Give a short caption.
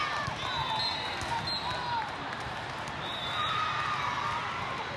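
Indoor volleyball being played in a large, echoing hall: sharp ball contacts and short squeaks, typical of court shoes, over the steady chatter of a crowd.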